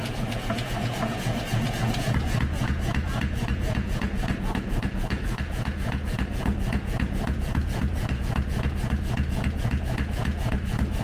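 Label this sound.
forging hammer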